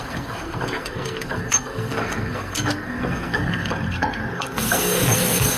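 Scattered sharp clicks and knocks, the loudest about two seconds in, then a steady hiss of about a second near the end.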